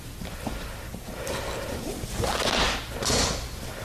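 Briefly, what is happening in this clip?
Double-braid polyester lacing line being pulled by hand through the metal grommets of a vinyl-wrapped catamaran trampoline and tightened.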